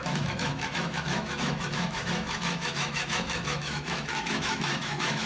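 Paint being scraped off a textured glass pane by hand, a tool rasping across the glass in quick back-and-forth strokes; the paint has been softened with paint remover.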